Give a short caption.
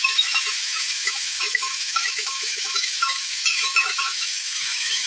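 Hot coconut oil sizzling and crackling steadily in a pan with popped mustard seeds and crushed chilli, while the pan is stirred.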